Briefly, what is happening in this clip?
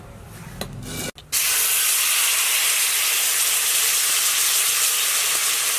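Liquid sizzling loudly in a hot metal wok, starting and stopping abruptly.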